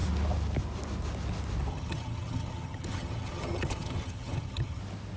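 Stylus tapping on a tablet's glass screen: a few faint, sharp taps, the loudest about three and a half seconds in, as letters are undone and written.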